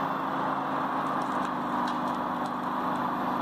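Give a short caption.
Extra-large log-trimming circular saw running and cutting along the side of an oversized log: a steady, loud machine noise over a low motor hum.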